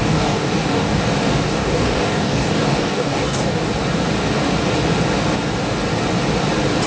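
York gas forced-air furnace running, a steady rushing noise that steps up suddenly just after the start as more of the furnace comes on, with a few faint ticks. It is a furnace that keeps dropping its flame on a four-red-flash fault.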